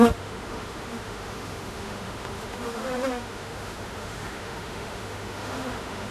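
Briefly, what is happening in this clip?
Honey bees buzzing steadily around an open hive as a frame is lifted out for inspection, with a few brief louder buzzes.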